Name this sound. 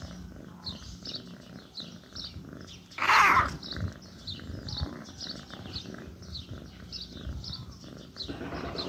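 cat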